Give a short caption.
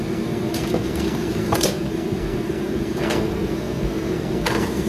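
Steady motor hum with a constant pitch from a KitchenAid multicooker's stir tower turning its paddle through a thick rice mixture, with scattered sharp clicks and clacks.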